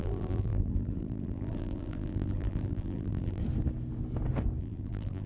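Downhill mountain bike running fast over a dirt trail: wind rushing over the action camera's microphone and tyre and frame rumble, with a few sharp knocks from bumps.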